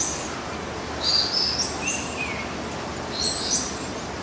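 Small songbirds chirping in a forest: three short phrases of high notes that step up and down, over a faint steady hiss of woodland background.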